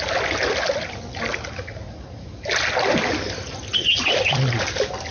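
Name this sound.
water splashing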